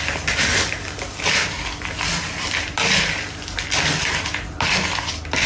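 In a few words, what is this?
crunchy snack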